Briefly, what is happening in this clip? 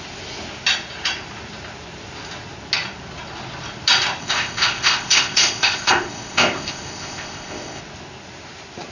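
Small steel hardware (washers, bolts and nuts) clinking and clicking against the aluminium rails and brackets of a chainsaw mill frame as they are fitted by hand. There are irregular sharp clicks.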